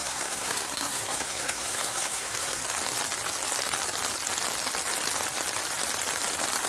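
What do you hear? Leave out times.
Steady rain falling onto open water, an even hiss of many drops striking the surface.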